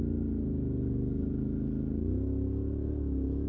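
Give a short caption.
Side-by-side UTV engine running as it drives slowly along a gravel road.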